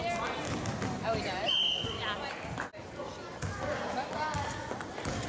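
A basketball bouncing on a wooden gym floor during play, amid the voices of players and spectators in the hall. A brief steady high tone sounds about one and a half seconds in.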